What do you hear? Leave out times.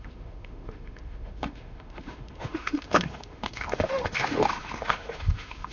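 Hands digging and scooping through soft wet mud and shallow muddy water.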